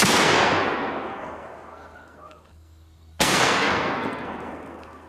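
Two 12 gauge shotgun slug blasts about three seconds apart, each followed by a long echo that dies away over a couple of seconds.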